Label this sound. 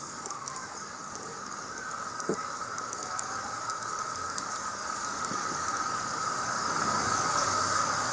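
wood fire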